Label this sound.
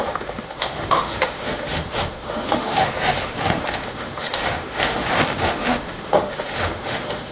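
citrus juicer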